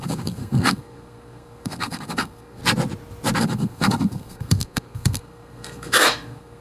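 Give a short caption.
Pen writing on a paper notepad: a run of short scratching strokes.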